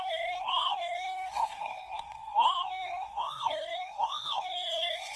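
Metal detector's steady threshold tone, swinging up and then down in pitch five times as the coil is swept over a buried metal target.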